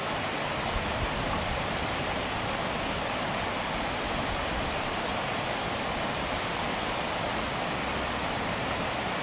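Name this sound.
noise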